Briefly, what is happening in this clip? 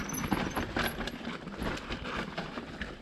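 Mountain bike rolling fast down a dirt trail and over loose rocks: a continuous rumble of tyres on the ground with frequent knocks and rattles from the bike jolting over the stones.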